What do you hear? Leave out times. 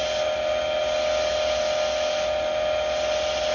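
APS RDR-1036 drill line spindle milling a circular hole in steel plate, the cutter travelling round the circle. A steady high cutting whine runs throughout.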